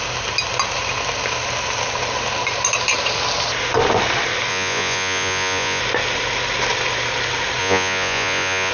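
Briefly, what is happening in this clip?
Cabbage and herbs frying in oil in a pot on the stove, a steady sizzle. Scattered sharp clicks and knocks come from a spoon and a skillet against the pot as browned ground meat is tipped in and scraped out with a wooden spoon.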